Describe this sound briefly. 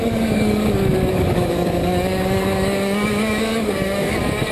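On-board sound of a KZ2 shifter kart's 125 cc two-stroke engine at racing speed, its note rising and falling again and again as it accelerates down the straights and slows for corners.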